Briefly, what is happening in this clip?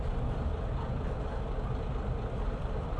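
Kashima Rinkai Railway 6000 series diesel railcar heard from inside the passenger cabin: its vertical diesel engine and wheels running steadily along the track with a constant low hum.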